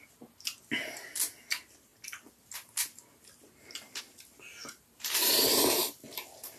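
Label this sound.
eating noodles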